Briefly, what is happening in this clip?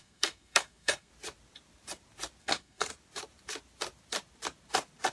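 A tarot deck shuffled overhand in the hands.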